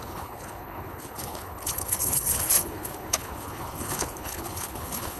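Footsteps of a small dog and a person moving over a dry pine-needle forest floor: light pattering and rustling, with a brief run of crisp rustles about one and a half seconds in that is the loudest part.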